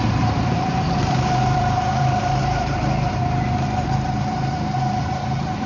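Go-karts' small gasoline engines running steadily as the karts drive around the track, with a steady high whine over the engine note.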